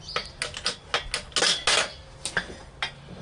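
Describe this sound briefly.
Hydraulic bottle jack being pumped in a steel press frame to press a clutch release bearing off its carrier. Sparse faint metal clicks.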